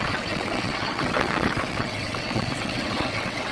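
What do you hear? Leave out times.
A boat engine running steadily, with a constant low hum under a rushing wash of wind and sea water.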